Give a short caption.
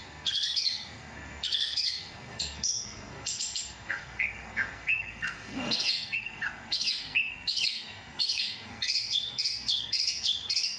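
Caged long-tailed shrike (cendet) singing a loud, long, rapid stream of sharp chirps and chattering, in the style of Eurasian tree sparrow (burung gereja) calls.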